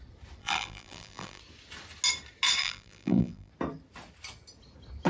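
Metal utensils and plates clinking and knocking as food is served and eaten: about seven separate clinks and dull knocks, the sharpest about half a second in.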